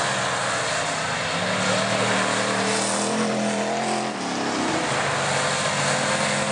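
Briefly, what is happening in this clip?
Several stock and modified race car engines running hard together, their pitch rising and falling as they accelerate and ease off, with a few engines overlapping.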